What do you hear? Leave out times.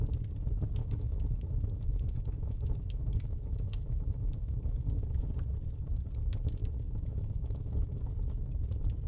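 Log campfire burning: a steady low rumble of flames with frequent sharp crackles and pops scattered throughout.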